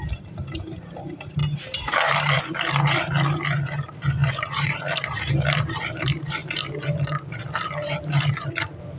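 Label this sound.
rooster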